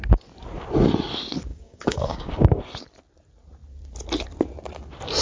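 Close-miked eating of mutton curry and rice by hand: wet mixing and smacking, with bites and chewing on bone-in mutton giving sharp crunchy clicks. Near the end comes a louder, longer rushing sound.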